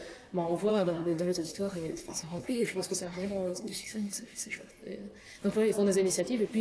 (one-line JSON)
{"title": "Centre, Ottignies-Louvain-la-Neuve, Belgique - Social elections", "date": "2016-03-24 14:10:00", "description": "Hélène Jané-Aluja is the main representative of a social list called Cactus Awakens. This list defends students rights nearby the rector. Hélène describes in great details the list belief, and her personal involvement. Interview was made in a vast auditoire with reverb, it wasn't easy ! As she explains, there's no place to talk without a beer and a free-access social local would be useful.", "latitude": "50.67", "longitude": "4.61", "altitude": "115", "timezone": "Europe/Brussels"}